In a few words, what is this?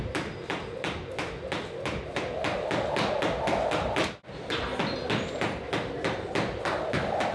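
punches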